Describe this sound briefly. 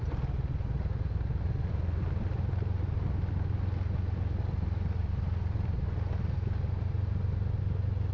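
Motorcycle engine running steadily at low revs as the bike rolls down a gravel track, with a constant low rumble and a hiss of tyre and gravel noise over it.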